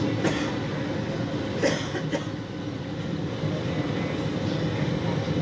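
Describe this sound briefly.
Steady running rumble of a moving vehicle.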